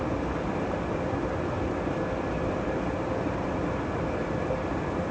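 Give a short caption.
Steady in-flight cabin drone of a KC-135 Stratotanker: engine and airflow noise heard from inside the tanker, with an even hum running through it.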